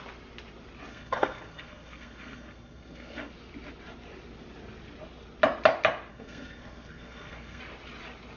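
Wooden spoon stirring in a metal skillet and knocking against its rim: a sharp clack about a second in, then a quick run of three clacks about five and a half seconds in.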